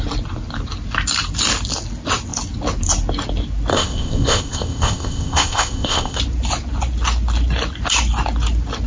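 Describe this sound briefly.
Close-up eating sounds: a person chewing mouthfuls of chicken fried rice and chicken, a quick run of small crunches and mouth clicks.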